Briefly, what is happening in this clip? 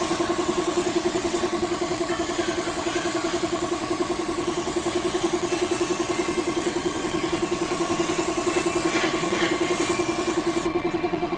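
Air compressor running steadily with a fast, even throb, under the hiss of an air spray gun spraying paint.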